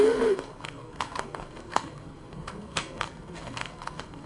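3x3x3 Rubik's cube being turned fast in the hands, its plastic layers snapping round with irregular quick clicks. A brief voice sounds in the first half second.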